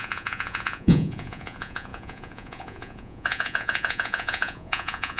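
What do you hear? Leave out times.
Typing on a walnut Tofu60 mechanical keyboard, o-ring mounted with a polycarbonate plate, Auralite switches lubed with 205g0 and EPBT ModernJa PBT keycaps: quick runs of soft keystroke clacks in bursts with short pauses between them.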